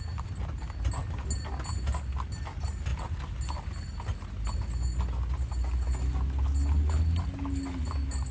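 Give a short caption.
Carriage horse's hooves clip-clopping steadily on the road, over a steady low rumble.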